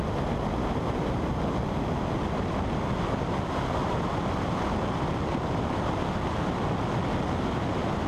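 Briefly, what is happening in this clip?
Steady wind rumble buffeting the microphone of a camera mounted on the outside of a Honda CR-X driving at speed, with the car's engine blended into the noise and no clear engine note standing out.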